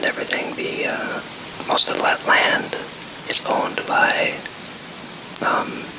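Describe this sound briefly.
A person whispering in several short phrases.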